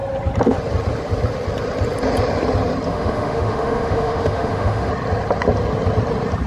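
Diesel locomotive engine running steadily, a low rumble with a steady tone over it and a few light clicks.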